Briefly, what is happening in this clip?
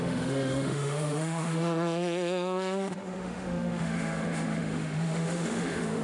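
Ford Fiesta rally car engine at full throttle.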